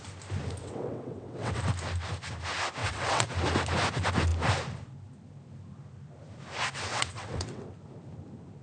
Rustling Fabric 2
textile, movement, rustle, rustling, clothing, moving, shirt, cloth